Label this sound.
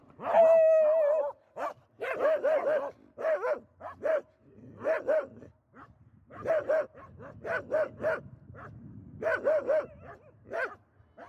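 dog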